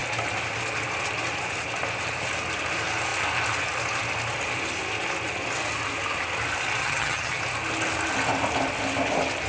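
Thick Manchurian gravy simmering in a frying pan, a steady bubbling, while a wooden spatula stirs the sauce and the vegetable balls through it.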